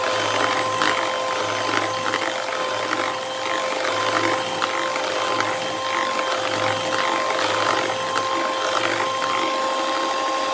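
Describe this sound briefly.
Electric hand mixer running with a steady whine, its two wire beaters whipping ghee and cold water in a plastic bowl.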